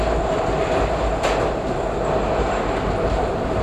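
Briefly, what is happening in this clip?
Subway train running through a tunnel, heard from inside the leading car: a steady rumble with a steady whining tone, and scattered sharp clicks as the wheels cross rail joints.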